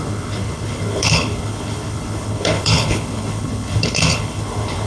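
Steel spoon clinking against the rim and side of a steel pot while stirring through thick rabri: about four short, sharp clinks spread over the few seconds, the loudest a little under three seconds in.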